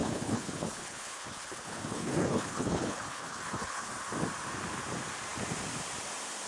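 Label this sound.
wind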